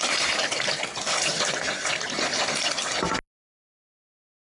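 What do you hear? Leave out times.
A pot of thick chicken stew simmering with a soft steady bubbling.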